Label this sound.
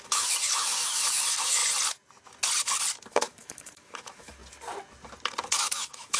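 grout saw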